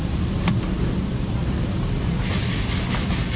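Steady low rumble of street traffic. About halfway through, a crisp crackling of a banana leaf being handled and cut with a knife.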